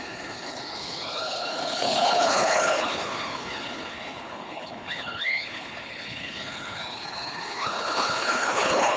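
Electric RC monster truck on a 4S LiPo, its motor and gears whining as it speeds along asphalt. The whine climbs in pitch as it accelerates and is loudest about two and a half seconds in and again near the end, with a quick rev up and down around five seconds in.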